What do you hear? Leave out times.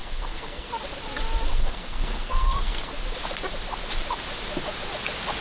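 Chickens and turkeys clucking and calling now and then.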